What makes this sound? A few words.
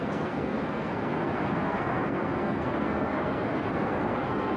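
jet airliner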